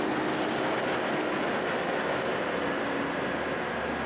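Steady roar of a heavy-haul truck and multi-axle trailer rolling past, tyre and engine noise with a faint low engine hum.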